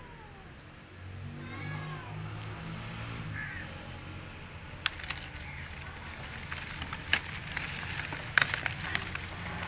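Cat crunching dry kibble from a dish: sharp irregular clicks, most of them in the second half. A couple of falling calls sound near the start, and a low steady hum runs underneath from about a second in.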